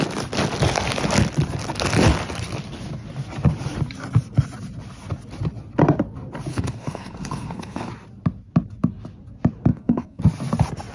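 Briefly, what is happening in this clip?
Plastic courier mailer being torn open and crinkled by hand.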